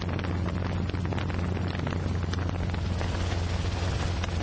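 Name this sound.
helicopter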